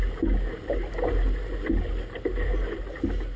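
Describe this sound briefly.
Choppy river water slapping against a moored inflatable boat's tube in irregular splashes, over a low wind rumble on the microphone.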